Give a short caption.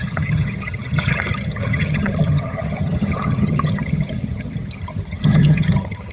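Muffled underwater sound from a camera in its waterproof housing: water washing and moving around it, with irregular low knocks and thumps.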